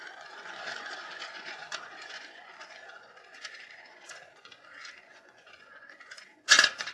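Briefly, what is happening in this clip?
Marbles rolling and spinning around the plastic funnels of a toy marble run, a steady whirring rumble broken several times by bursts of sharp clicks and clatters as they drop through the funnel holes and strike the track pieces.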